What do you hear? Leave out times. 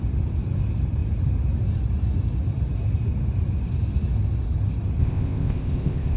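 N700A Shinkansen bullet train running at high speed, about 260 km/h, heard inside the passenger cabin: a steady, even rumble with a faint high tone above it.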